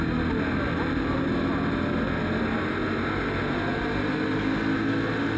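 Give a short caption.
SK Modified race car V8 engine heard through an in-car camera at racing speed.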